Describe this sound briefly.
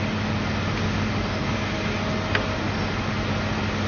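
A steady low mechanical hum over constant background noise, with a couple of faint ticks.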